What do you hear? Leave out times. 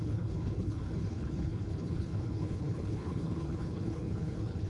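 Boeing 777 airliner's engine and airflow noise heard as a steady, unbroken rumble, deepest in the low end.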